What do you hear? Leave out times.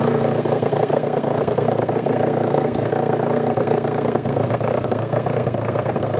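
Mahindra Moto3 race bike's 250 cc single-cylinder four-stroke engine running steadily at low revs on the stand, with no rise or fall in pitch.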